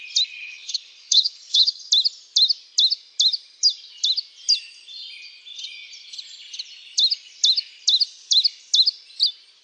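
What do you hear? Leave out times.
Common chiffchaff singing.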